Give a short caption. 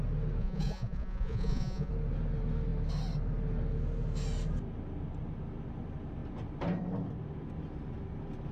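Tractor engine running steadily, heard from inside the cab while the buck rake carries a water trough.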